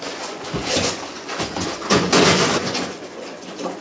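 A portable generator, not running, being wheeled out through a doorway onto gravel: its wheels roll and crunch, with a louder scrape about two seconds in.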